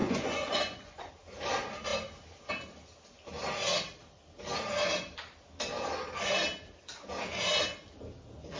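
A metal utensil scraping in a cooking pot at the stove, repeated rasping strokes about one a second.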